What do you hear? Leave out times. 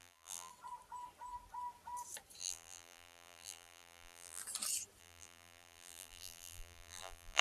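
Kitchen knife cutting cherry tomatoes on a wooden cutting board: a few faint cuts and scrapes.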